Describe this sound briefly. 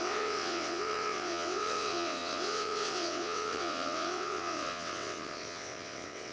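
Electric motor and gears of a scale RC crawler truck whining.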